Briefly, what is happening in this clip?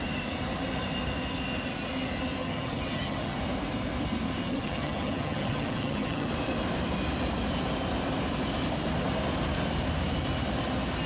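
Freight train of autorack cars rolling past at speed: a steady rumble of steel wheels on rail.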